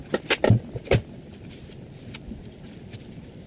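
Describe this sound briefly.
Scattered knocks and clicks as the whetstone and knife clamp are handled.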